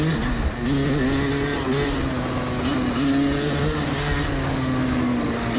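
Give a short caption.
Yamaha YZ250 two-stroke dirt bike engine under hard riding. Its pitch climbs and drops again and again as the throttle is worked and gears change.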